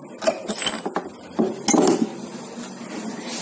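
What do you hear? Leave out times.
Irregular metallic clicks, taps and scrapes of a small tool working the truss-rod nut at the neck heel of a Fender Stratocaster, to take the nut off.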